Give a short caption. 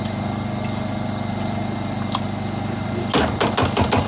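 Utensils clinking and knocking against a pan and plate while food is dished out.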